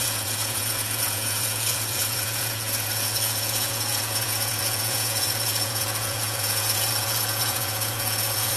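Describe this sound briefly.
MX-210V 8x16 benchtop metal lathe running at about 1500 RPM with a steady hum and whir while the tool takes a light facing cut in aluminum.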